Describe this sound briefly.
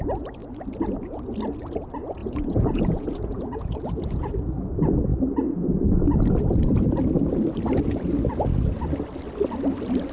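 Nature soundscape.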